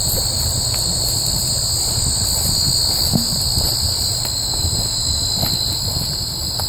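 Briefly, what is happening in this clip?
Insects trilling steadily in two high pitches, with a low rumble underneath and a few scattered footfalls.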